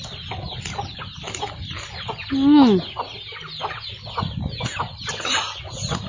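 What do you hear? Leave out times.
Chickens clucking several times, with short falling calls, over the small clicks and smacks of people chewing fried fish.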